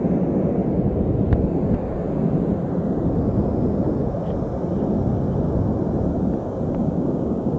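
Steady low roar of a waterfall pouring into its plunge pool.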